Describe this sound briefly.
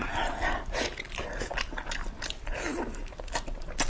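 Close-miked biting and wet chewing as braised pig's trotters are eaten, with many small clicks and smacks of the lips and soft skin.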